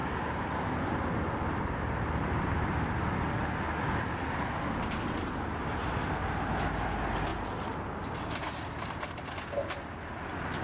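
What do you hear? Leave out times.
Road traffic passing close by in a steady stream, swelling and fading as vehicles go past, over a tracked demolition excavator working.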